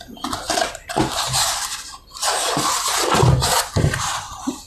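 A small sticker-covered styrofoam model plane being handled and turned in the hands, the foam faintly rustling and rubbing, with a few light clicks.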